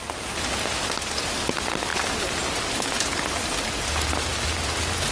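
Rain falling on forest foliage: a steady hiss with scattered sharp ticks of single drops.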